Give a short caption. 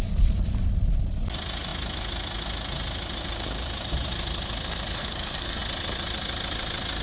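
Car interior noise while driving on a wet, slushy road: a low engine and tyre rumble.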